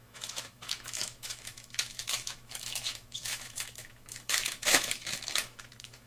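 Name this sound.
card pack wrapper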